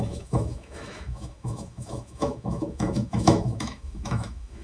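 Phillips screwdriver backing out the handle screw of a Moen faucet, a run of faint, irregular scraping clicks as the screw turns counterclockwise, with one sharper, louder clack near the end.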